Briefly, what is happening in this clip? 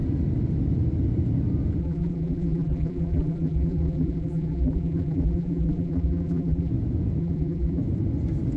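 Steady low rumble of an airliner's cabin noise from its engines and airflow.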